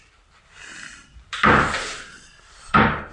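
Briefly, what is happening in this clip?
Laminated cupboard door being opened and shut.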